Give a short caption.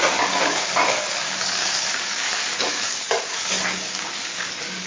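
Flour-coated torpedo scad frying in hot oil in a wok, sizzling steadily, with a metal spatula scraping and clicking against the pan as the fish are turned and lifted.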